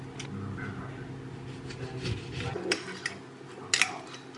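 Aluminium foil crinkling as it is pulled back, then a metal spoon clinking and scraping in a glass jar of pickled mustard seeds, a few sharp clicks, over a steady low hum.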